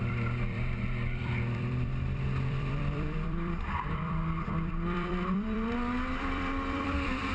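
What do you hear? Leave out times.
Drift car's engine revving up and down again and again under the throttle while the car slides sideways, over a continuous squeal and hiss of skidding tyres.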